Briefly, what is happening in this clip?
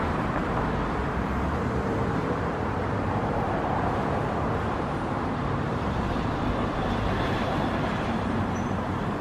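Steady city street traffic noise, an even wash of road sound that eases slightly in level over the stretch.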